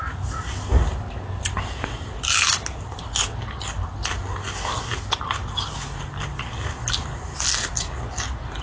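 Crisp bites into a raw orange Scotch bonnet pepper and chewing of it, with small crunchy clicks and a short crackly crunch twice, the second about 7.5 seconds in. A dull thump about half a second in is the loudest sound.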